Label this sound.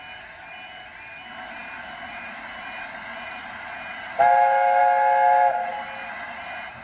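steam train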